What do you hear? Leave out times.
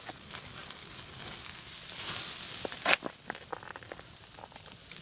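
Food sizzling as it fries, a steady hiss with scattered small pops and crackles.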